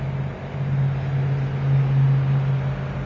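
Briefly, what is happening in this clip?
Steady motor-vehicle noise heard from inside a stationary car.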